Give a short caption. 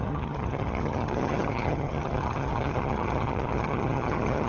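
Blokart land yacht sailing fast across a cracked dry lakebed: strong wind buffeting the microphone over the rumble of its wheels rolling on the hard playa, with a few short, sharper rushes along the way.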